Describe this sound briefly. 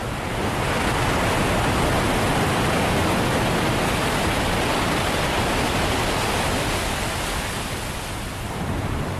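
Ocean surf.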